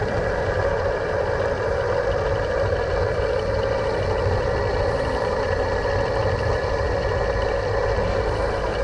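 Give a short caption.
A steady mechanical hum, like a motor running, with several constant tones over a low rumble and no break.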